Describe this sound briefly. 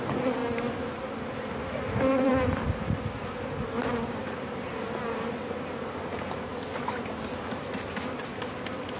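A honeybee colony buzzing with a steady hum over an opened hive. A few sharp knocks and scrapes of a metal hive tool on the wooden frames stand out.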